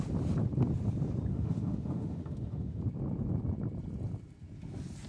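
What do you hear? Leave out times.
Wind buffeting the microphone, a steady low rumble.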